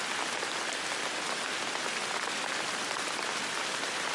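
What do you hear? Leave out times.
Steady rain falling, with many single drops ticking through the even hiss.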